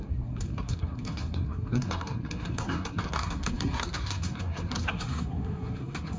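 A pet's claws clicking and scratching: many faint, quick, irregular taps.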